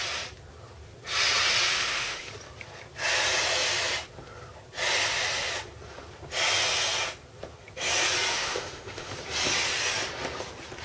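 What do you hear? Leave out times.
Inflatable swim-ring tube being blown up by mouth.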